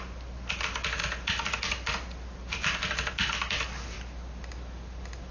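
Computer keyboard typing in several short bursts of keystrokes, fading out about four seconds in.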